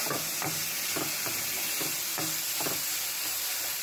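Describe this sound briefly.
Minced fish keema sizzling in hot oil and masala in a nonstick wok, with a steady hiss, while a spatula scrapes and knocks against the pan over and over as it is stirred.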